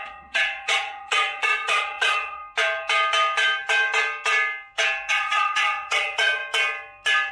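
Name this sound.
bell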